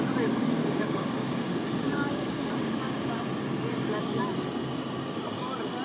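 Steady road and engine noise inside a moving vehicle, with indistinct voices underneath.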